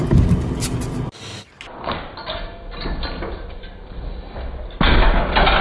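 A metal baby gate rattles as a cat climbs it, then crashes to the floor with a sudden loud clatter about four and a half seconds in.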